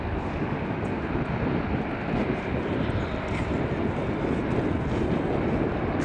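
Distant Piaggio P-180 Avanti's twin pusher turboprop engines running on the runway for takeoff, heard as a steady rumble that grows slightly louder in the second half.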